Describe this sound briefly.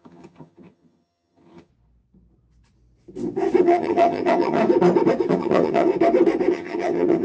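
After some faint handling knocks, a hand file scrapes across the wooden slingshot fork in rapid continuous strokes, rounding over its corners.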